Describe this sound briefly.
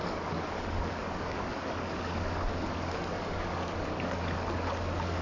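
Shallow river running over rocks: a steady rush of flowing water.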